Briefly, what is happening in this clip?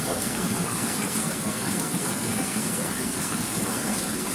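Aquarium filter running, with a steady trickle of moving water.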